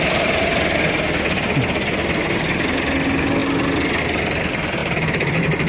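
Diesel tractor engine running steadily under load.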